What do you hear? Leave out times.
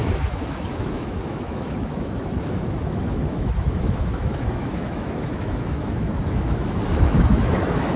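Surf washing into a shallow sandy cove and breaking against coral rock, with wind on the microphone.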